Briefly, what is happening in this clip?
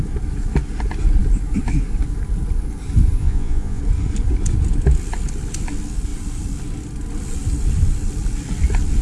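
Mountain bike rolling along a dirt singletrack: steady wind buffeting on the camera microphone and tyre rumble, with scattered clicks and rattles from the bike over bumps.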